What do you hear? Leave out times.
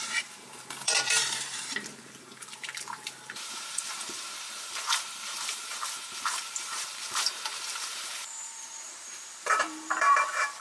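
Stainless steel colander, wok and bowls clinking and knocking now and then, with some water sounds as boiled noodles are drained and moved into water.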